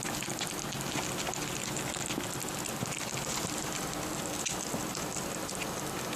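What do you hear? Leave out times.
Baby rabbit nibbling a piece of banana.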